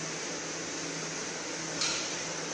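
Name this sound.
veneer peeling machine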